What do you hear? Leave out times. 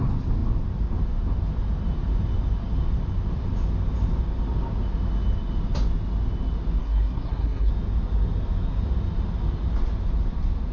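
Steady low rumble inside a TTC streetcar, with scattered clicks and knocks.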